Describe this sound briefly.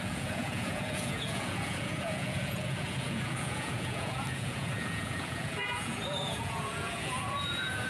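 Dense street traffic of motor scooters and cars moving slowly.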